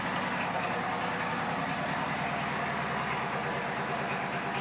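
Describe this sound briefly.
2008 Suzuki Boulevard C90T's 1462 cc V-twin engine idling through aftermarket Cobra exhaust pipes. It comes in suddenly and runs steadily.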